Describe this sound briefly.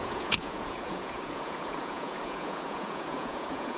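Shallow river flowing steadily over stones.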